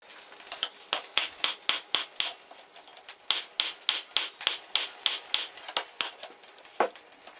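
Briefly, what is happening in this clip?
Hand hammer forging a piece of suspension coil spring steel.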